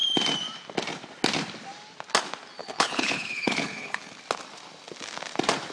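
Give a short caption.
Aerial fireworks going off in a rapid series of sharp bangs and crackling pops.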